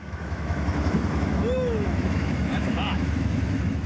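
A loud, steady low rumble like a heavy engine running, with a few short rising-and-falling tones over it about halfway through and again near three seconds in.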